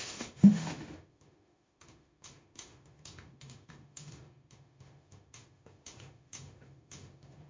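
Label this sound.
hand mixing food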